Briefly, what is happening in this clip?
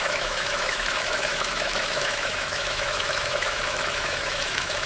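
Steady rain falling on the woodland floor and leaves, picked up by a trail camera's microphone as a continuous even hiss.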